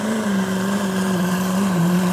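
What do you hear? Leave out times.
Turbocharged diesel engine of a Chevrolet Silverado pulling truck at full throttle, dragging a weight-transfer sled.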